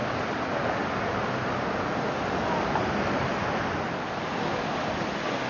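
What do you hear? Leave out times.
River water rushing steadily past rocks, an even, unbroken wash of noise.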